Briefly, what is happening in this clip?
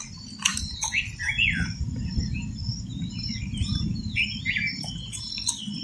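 Many small birds chirping in a dawn chorus over a steady high-pitched drone.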